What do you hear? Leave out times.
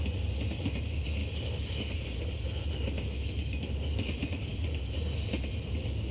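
Double-stack intermodal container cars of a Norfolk Southern freight train rolling past at low speed, a steady, unbroken rumble of wheels on rail.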